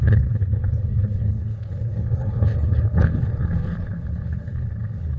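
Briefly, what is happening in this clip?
Subaru's flat-four boxer engine heard from inside the cabin while the car drifts, a deep muffled rumble that rises and falls with the throttle, with a few sharp clicks.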